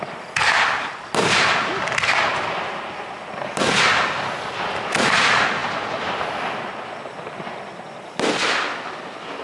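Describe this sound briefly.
Aerial firework shells bursting close overhead.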